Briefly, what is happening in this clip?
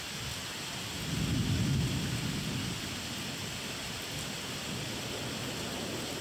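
Thunder rolling over steady rain.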